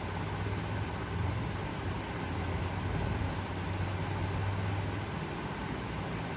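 Steady low hum with an even hiss of background noise, a little stronger in the middle.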